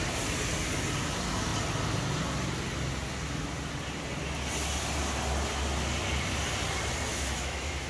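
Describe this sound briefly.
Steady low rumble of street traffic, with a hiss of banana fritters frying in hot oil.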